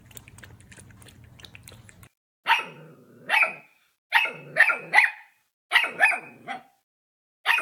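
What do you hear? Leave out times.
Australian Cattle Dog (blue heeler) puppy barking.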